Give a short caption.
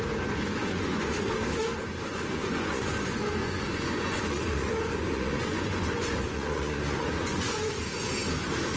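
Freight train of covered hopper cars rolling past: a steady rumble and rattle of steel wheels on rail, with scattered knocks as wheels cross rail joints and a few brief high-pitched wheel squeals.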